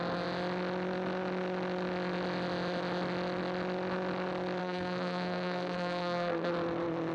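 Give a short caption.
Sport motorcycle engine running at steady, moderate revs, with wind noise on an onboard microphone.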